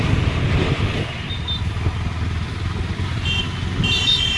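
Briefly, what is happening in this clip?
Road traffic.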